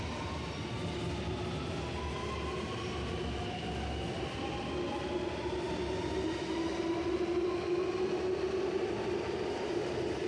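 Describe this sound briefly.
Sydney Metro Alstom Metropolis electric train departing an underground platform.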